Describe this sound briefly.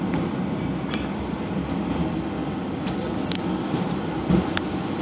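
Train carriages running along the track through a rail tunnel: a steady rumble of wheels and coaches, with occasional clunks and rattles.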